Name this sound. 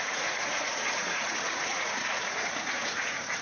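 applause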